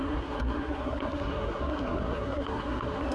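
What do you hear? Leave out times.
Bicycle rolling along a paved trail: wind rumbles on the microphone over a steady low hum from the ride, with scattered light clicks and ticks.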